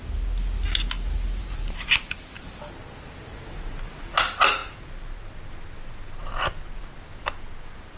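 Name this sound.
pen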